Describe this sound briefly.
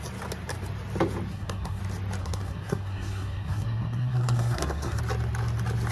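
A cardboard tea box and a paper tea-bag wrapper being handled, giving scattered light clicks, taps and rustles over a steady low hum.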